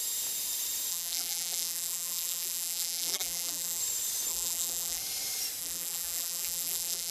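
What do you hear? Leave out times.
Portable band saw cutting steel bed-frame angle iron: a steady high-pitched hiss with a faint wavering whine.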